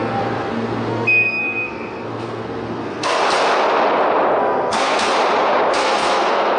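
Shot timer's start beep, one steady high tone lasting about a second, then about two seconds later a handgun firing three quick pairs of shots. Each shot rings with a long echo in the indoor range hall.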